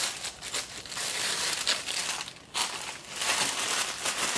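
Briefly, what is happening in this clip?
Plastic packaging crinkling and rustling in irregular bursts as it is handled and pulled open.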